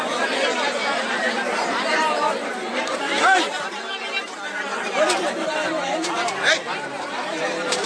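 Many people talking at once: a steady babble of overlapping crowd chatter.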